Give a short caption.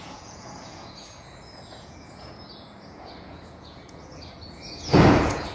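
Birds chirping and calling on and off over quiet outdoor ambience with a faint low rumble.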